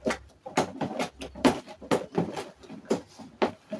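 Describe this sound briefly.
A stick stirring a large plastic basin of homemade liquid detergent, swishing through the liquid and scraping the bottom in quick, irregular strokes, with industrial salt still not fully dissolved in the mix.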